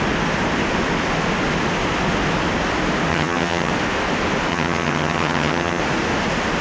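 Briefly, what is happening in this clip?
Heavy tropical rain pouring down, a dense steady hiss of downpour.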